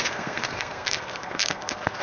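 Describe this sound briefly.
Footsteps on grass.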